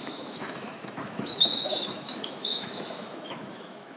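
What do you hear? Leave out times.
Basketball being played on a hardwood gym floor: the ball bouncing as it is dribbled, and sneakers giving short high squeaks on the court, in an echoing hall.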